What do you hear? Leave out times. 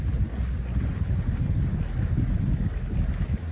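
Wind buffeting the microphone with a steady low rumble, over the rushing hiss of water spray thrown up by a hydrofoil trimaran's float and foil strut cutting through the water.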